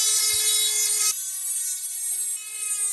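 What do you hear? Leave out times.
Dremel rotary tool whining at high speed as its bit works the cast aluminum bronze knife guard, the pitch sagging and wavering in places under load.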